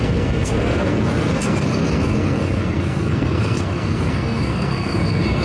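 Steady street traffic from motorcycles and other road vehicles going past, with a few sharp clicks in the first half and a faint high repeating tone near the end.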